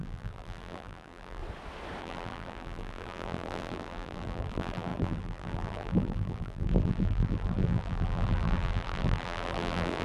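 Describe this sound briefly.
Wind buffeting the microphone in gusts, with small waves washing onto a sandy beach.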